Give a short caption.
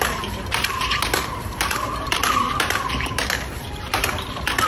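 Speedball rackets striking the ball tethered to the pole in a fast, continuous rally.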